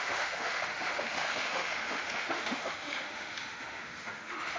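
Water splashing and churning as a dog plunges into a lake and swims out, with choppy splashes that ease off about three seconds in.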